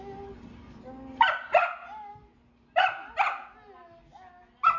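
Dalmatian puppy barking: five sharp, high barks, in two quick pairs and then a single one near the end.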